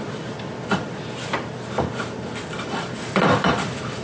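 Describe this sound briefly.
Glass baking dish being wiped out by hand to get the grease off: a string of short clinks and knocks of the glass against the counter and sink.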